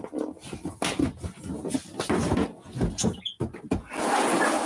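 Cardboard boxes knocking and rubbing as one is pulled out of a stack: several sharp knocks, then near the end a scraping slide as the box goes onto the table.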